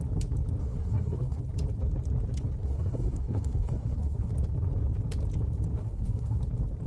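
Ambient soundscape intro: a steady deep rumbling noise with scattered faint crackles and clicks, no instruments or voice.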